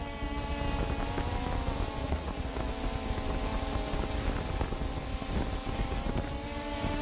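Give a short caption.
Multirotor drone's electric motors and propellers whining, picked up by the camera on board. Several pitches sit on top of one another and drift up and down as the drone manoeuvres, over a low rumble.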